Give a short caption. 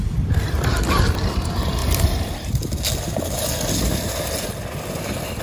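1/10-scale RC rock crawler driving over loose gravel.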